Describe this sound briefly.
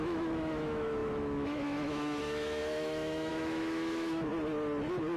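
F1000 formula car's 1000 cc Suzuki motorcycle engine, heard close from the cockpit at racing speed. It is held high in the rev range, and its note breaks briefly at each quick gear change, several times, before climbing again.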